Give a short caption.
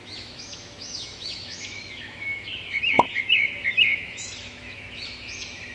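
Small birds chirping and twittering continuously, many short high calls overlapping.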